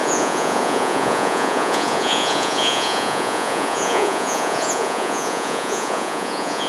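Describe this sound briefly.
Smooth-coated otters chirping and squeaking in short, high-pitched calls that come in scattered clusters, over a steady hum of background noise.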